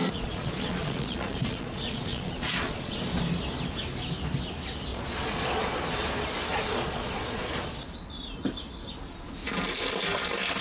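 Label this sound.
paint sprayer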